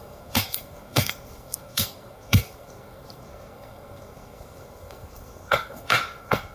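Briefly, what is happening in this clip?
Hatchet chopping at a wooden stick: sharp strikes in bursts.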